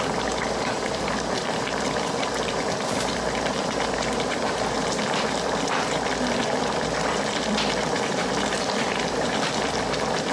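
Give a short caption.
Pochero stew of beef and vegetables simmering in a stone-coated wok, bubbling and crackling steadily.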